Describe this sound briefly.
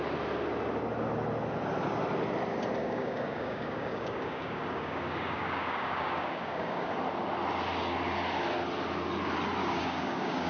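Blue Angels' C-130T Hercules 'Fat Albert' taking off low and passing close overhead, its four Allison T56 turboprops and propellers running loudly.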